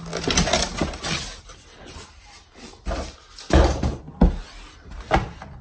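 Cardboard box and its cardboard insert being handled and opened, rustling, with a few sharp knocks in the middle.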